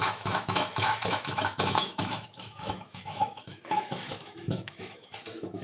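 Stainless steel sink strainer being twisted back and forth in the drain hole of a steel kitchen sink: quick metal-on-metal scraping and clicking, busy for the first three seconds and sparser after, with a sharp click at the end.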